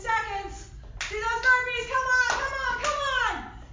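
A woman's voice, with several sharp smacks among it.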